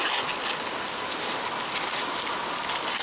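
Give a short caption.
Scissors snipping through thin tissue paper, with the paper rustling.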